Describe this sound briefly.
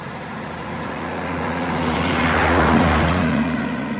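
Cars passing by on a road.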